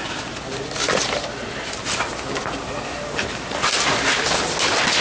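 Handling noise: scattered light clicks and rustles, with a louder cluster of rustling and knocks about three and a half seconds in.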